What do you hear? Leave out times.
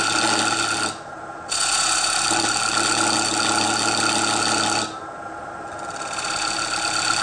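Bowl gouge cutting into a spinning ash bowl blank on a Coronet Herald woodturning lathe.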